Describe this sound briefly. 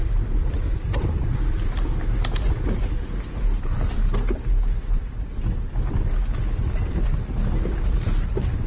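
Mountain bike riding a bumpy grassy singletrack: steady wind rumble on the microphone, knobby tyres rolling over dirt and grass, and frequent sharp clicks and rattles from the bike jolting over bumps.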